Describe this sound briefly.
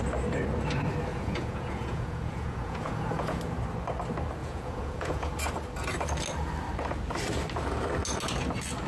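Scattered light metallic clicks and ticks in small irregular clusters as a hand works a new steel brake line into place along the car's underbody.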